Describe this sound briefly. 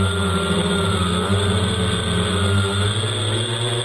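Quadcopter's electric motors and propellers whirring steadily, heard close from the onboard camera.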